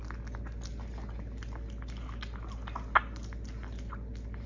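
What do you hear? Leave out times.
Pomeranian puppy eating soft food from a ceramic bowl: quick, irregular smacking and chewing clicks.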